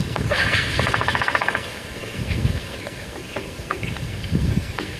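A single fast, rattling animal call lasting about a second, near the start, with faint low thuds around it.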